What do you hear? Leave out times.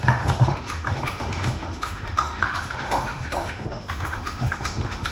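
A Boston Terrier eating soft homemade turkey dog food from a bowl, with many quick, irregular wet chewing and lapping clicks.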